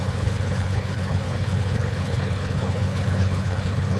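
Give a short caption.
Rolls-Royce Merlin XX V12 aero engine running steadily on a test rig through its saxophone-style exhausts.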